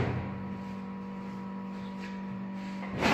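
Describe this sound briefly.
Hand-lever sword (pala) shear cutting sheet metal.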